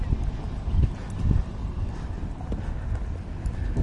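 Footsteps on paving with low rumbling thumps from wind buffeting a handheld phone microphone.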